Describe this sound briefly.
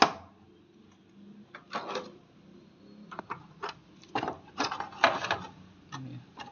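Handling noises from work on a washing machine's door-switch wiring.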